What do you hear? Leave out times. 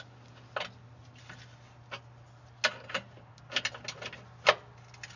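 Wrenches clinking and clicking on the rear suspension adjusters and lock nuts of a lowered car: about a dozen sharp metal clicks at irregular intervals as the rear lower control arm's camber and toe adjustment is made.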